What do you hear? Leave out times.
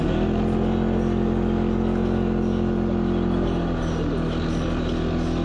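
A CF Moto 500's single-cylinder engine running as it is ridden.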